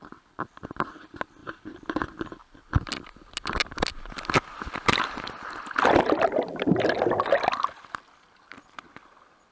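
Water splashing and sloshing close to the microphone, with scattered knocks and clatters; the splashing is loudest for about two seconds starting around five and a half seconds in, then it goes much quieter.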